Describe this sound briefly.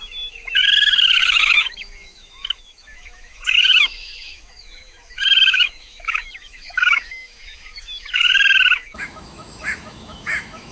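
Animal calls in three stretches.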